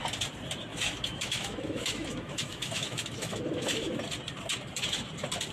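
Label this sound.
pigeon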